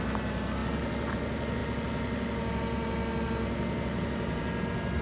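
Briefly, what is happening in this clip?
Dantruck heavy forklift's engine running, its note shifting up and down as the truck is worked.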